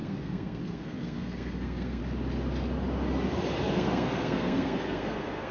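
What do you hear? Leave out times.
Two motor vehicles passing close to a bicycle one after the other, their engine and tyre noise swelling and fading away.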